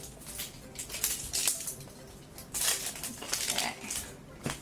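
A hard plastic blind-box capsule and the thin plastic bag inside it being handled and pulled open: irregular crinkling and crackling in short bursts.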